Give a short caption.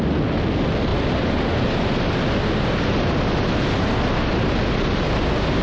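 Loud, steady rush of air buffeting the camera microphone during a skydive freefall at about 300 km/h.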